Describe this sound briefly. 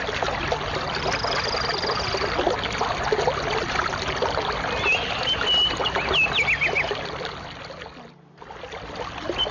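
Water splashing and trickling in a shallow stream as crested mynas bathe, beating their wings in the water.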